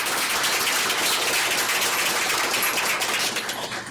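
Applause from a roomful of people clapping, thinning out and dying away near the end.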